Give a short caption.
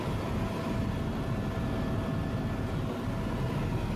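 Helicopter cabin noise in flight: the engine and rotor drone steadily and loudly, with a faint steady whine above it.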